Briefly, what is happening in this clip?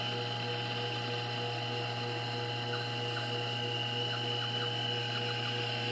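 Benchtop bandsaw running steadily while its blade cuts through a small block of wood.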